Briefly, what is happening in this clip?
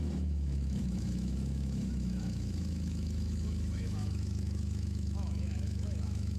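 BMW E46 330Ci's M54 3.0-litre inline-six cold-started through headers and mid pipes with the catalytic converters deleted. After a few faint chime beeps.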